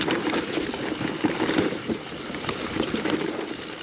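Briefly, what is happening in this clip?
Mountain bike riding down a rough dirt trail: continuous tyre rumble with frequent clatters and knocks from the bike over the bumpy ground.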